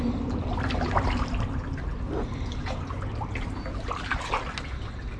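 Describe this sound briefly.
Kayak paddle strokes.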